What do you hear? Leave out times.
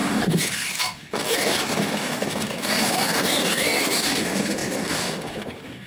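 Losi LMT radio-controlled monster truck running on a 2S LiPo battery: its brushless electric motor whining up and down with the throttle over the scrabble of its tyres on loose dirt. It comes in several loud runs with short lulls between.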